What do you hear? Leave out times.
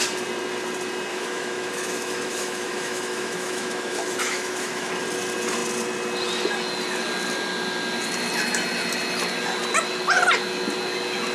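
Steady machine hum of robot arms and lab equipment.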